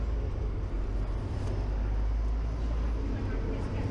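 Steady low rumble of city street traffic, with a double-decker bus's diesel engine running close by.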